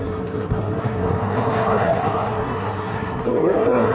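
Volleyball arena crowd during a rally: a steady din of spectators' voices, with a knock of the ball being played about a second in. A louder held shout rises from the crowd near the end as the ball is attacked at the net.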